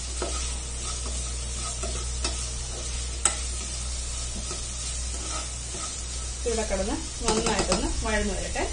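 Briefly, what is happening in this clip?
Sliced red onions sizzling steadily as they fry in coconut oil, stirred and scraped around a granite-coated nonstick pot with a plastic slotted spatula, giving occasional sharp clicks.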